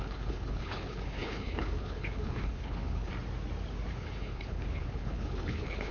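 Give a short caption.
A person chewing a mouthful of a fried-fish tortilla wrap: faint, irregular small clicks and crunches, over a steady low hum.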